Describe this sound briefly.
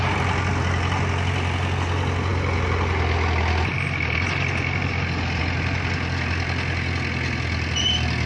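Heavy construction machinery's diesel engine running steadily with a low, even drone.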